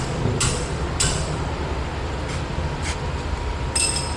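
Toyota Hiace engine running at idle, a low rumble with a sharp click every half second to second. The noise comes from its worn, too-soft engine supports (engine mounts).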